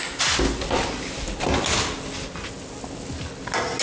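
Scattered knocks and clunks as a springform cake tin is carried to a built-in wall oven, then a denser cluster of clatter near the end as the oven door is opened to put the cake in.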